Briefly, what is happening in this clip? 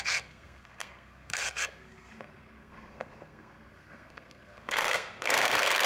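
Cordless impact driver on a long socket extension working the distributor hold-down bolt loose. It runs in a few short bursts.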